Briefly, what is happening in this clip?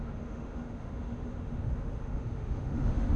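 Wind buffeting the microphone of a camera on a moving bicycle, with tyre noise on pavement, a steady low rumbling rush.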